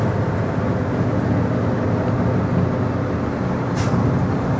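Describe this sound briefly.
Car engine and tyre noise from inside a moving car: a steady drone whose engine note shifts slightly up and down as it travels downhill on a winding road.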